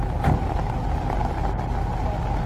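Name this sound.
rain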